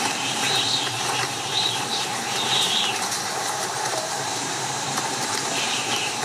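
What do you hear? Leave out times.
Strong wind blowing in a steady rush.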